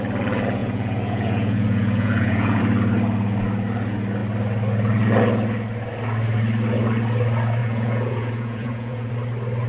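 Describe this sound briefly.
Supermarine Spitfire's Rolls-Royce Merlin V12 engine running in flight, a steady low engine note that shifts slowly in pitch and swells louder as the aircraft passes close.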